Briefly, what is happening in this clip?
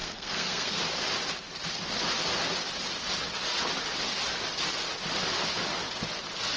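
Plastic tarpaulin rustling and crackling as it is dragged, bunched and folded by hand, rising and falling in waves with the handling.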